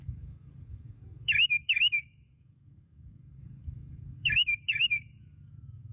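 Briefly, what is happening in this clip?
Sooty-headed bulbul (kutilang) calling: four short, bubbly phrases of quick whistled notes, three notes in the first.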